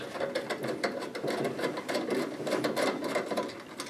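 Screwdriver working the retaining-clip screws on a canopy light fixture's lens frame: a steady run of small, rapid clicks as the screws are backed out.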